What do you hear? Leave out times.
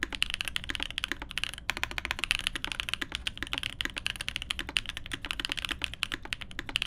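Fast continuous typing on a Matrix 8XV2.0 add custom mechanical keyboard with lubed Moyu Black linear switches, a carbon fibre plate and Hammerworks CRP keycaps.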